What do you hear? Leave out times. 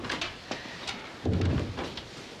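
Scattered light knocks and shuffles of people settling at an office desk: a chair being moved and sat in.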